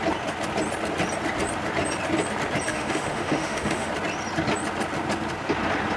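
Sewing machine stitching a seam through white cotton cloth: a quick, uneven rhythmic clatter of the needle mechanism. This is the trial seam sewn to show a looser, wider stitch than the dense one.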